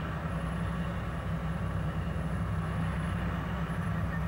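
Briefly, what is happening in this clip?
A diesel wheeled tractor's engine idling steadily, with road traffic passing close by.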